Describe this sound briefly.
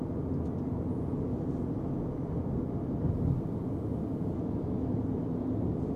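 Steady low road and tyre noise inside the cabin of a Tesla Cybertruck cruising at about 43 mph, with no engine sound and very little wind noise.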